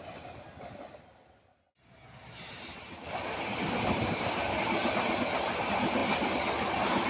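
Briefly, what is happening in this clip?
Passenger coaches rolling past close by, wheels clattering over the rail joints.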